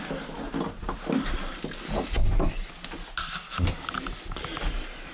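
Scattered soft knocks, thumps and rustles of someone moving about indoors: footsteps and camera handling, the loudest thump about two seconds in, with a few short squeaks about three and a half seconds in.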